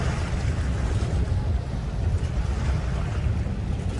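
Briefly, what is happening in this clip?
Sun Tracker pontoon boat's outboard motor running steadily, churning water against the concrete ramp, with wind buffeting the microphone.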